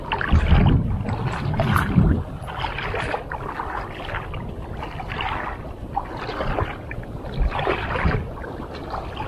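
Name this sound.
wind and water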